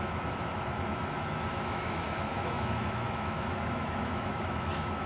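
A 15 kg washing machine spinning in its high-speed extraction stage, with a steady low rumble and a thin steady high whine.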